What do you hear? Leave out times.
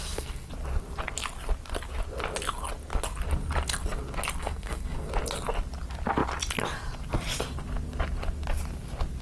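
Close-miked chewing of a mouthful of chicken biryani rice eaten by hand: a dense, irregular run of wet mouth clicks and lip smacks. A steady low hum lies underneath.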